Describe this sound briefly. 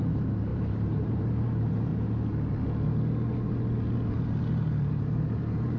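Jet ski engine running steadily, a constant low hum with no change in pitch or level.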